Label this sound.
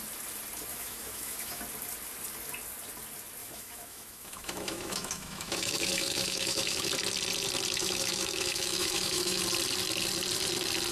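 water tap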